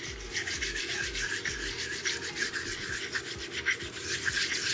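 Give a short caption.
An oil stone rubbed quickly back and forth across the gasket face of an aluminium water pump cover, lapping the face flat and clean.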